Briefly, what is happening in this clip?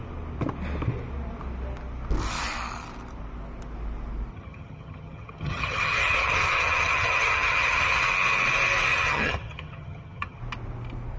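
Cordless power ratchet spinning to tighten a hose clamp on the intake tube at the throttle body.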